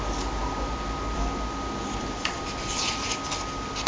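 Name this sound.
paper pages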